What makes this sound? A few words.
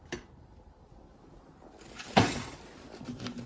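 handling noise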